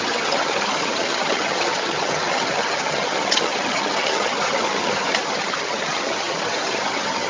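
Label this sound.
stream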